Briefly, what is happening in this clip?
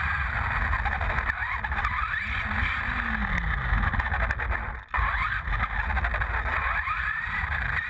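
Hopped-up Losi Mini-T electric RC truck driving on asphalt, heard from on board. Its motor and gears whine, rising and falling in pitch with the throttle, over loud tyre and road noise.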